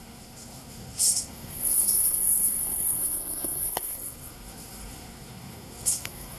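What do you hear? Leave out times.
Flyback-transformer high-voltage supply driving a wire Jacob's ladder.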